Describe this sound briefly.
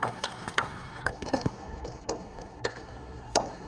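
Table tennis multi-ball drill.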